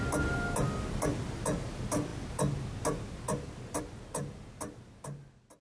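Mechanical clock ticking steadily, about two ticks a second, fading out gradually until the last tick about five and a half seconds in.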